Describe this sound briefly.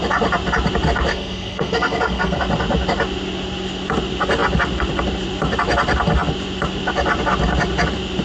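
Coin scraping the coating off a scratch-off lottery ticket in runs of quick, short strokes, with brief pauses between runs.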